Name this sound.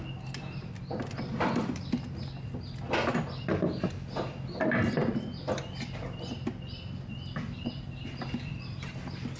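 wiring work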